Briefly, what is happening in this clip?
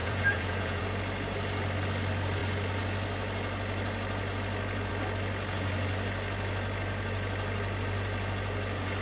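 Portable band sawmill's engine idling steadily.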